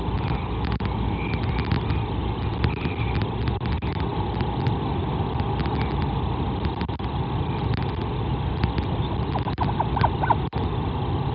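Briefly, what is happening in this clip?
Steady wind noise on an outdoor camera microphone, with a low hum underneath.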